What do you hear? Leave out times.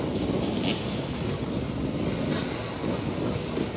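Several motoball motorcycles idling and having their throttles blipped, the overlapping engine notes repeatedly rising and falling in pitch.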